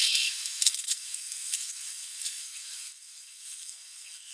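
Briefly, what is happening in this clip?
Soft rustling and small clicks of a red-tailed hawk tearing at a rabbit carcass in dry grass, over a steady high hiss.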